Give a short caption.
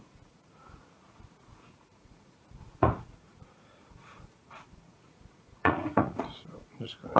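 Scattered clinks and knocks of a spoon, a stainless steel saucepan and a wooden chopping board being handled in a kitchen.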